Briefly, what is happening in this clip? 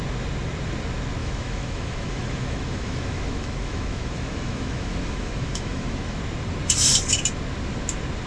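Steady rushing cockpit noise of a Boeing 737-8 MAX on final approach: airflow and engines, heaviest in the low end.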